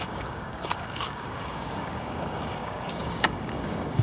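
Steady wind-and-water noise at a reedy riverbank, with a few brief clicks and a soft knock near the end from the landing net being handled at the water's edge.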